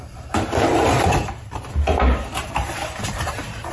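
Unpacking a cardboard shipping box on a workbench: rustling and scraping of packaging from about half a second in, then a dull thump about two seconds in and lighter handling clicks.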